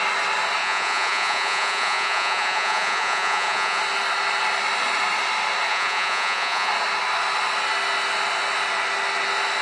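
Electric heat gun running steadily: an even blowing hiss with a faint steady hum.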